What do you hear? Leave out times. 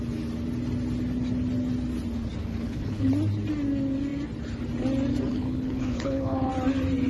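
Low steady rumble inside a moving bus, with a long droning tone over it that slides to a new pitch a few times.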